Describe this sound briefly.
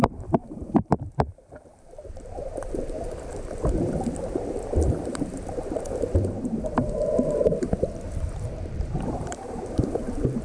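Muffled underwater noise heard through a GoPro Hero 5 Black's waterproof housing: a dense low rumble and gurgle of moving water, with scattered sharp clicks.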